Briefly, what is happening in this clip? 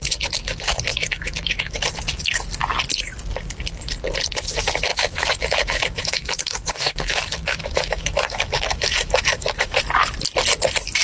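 A person chewing and biting sauce-glazed grilled chicken: a continuous stream of wet, crackly chewing and crunching mouth sounds, broken by a few short pauses.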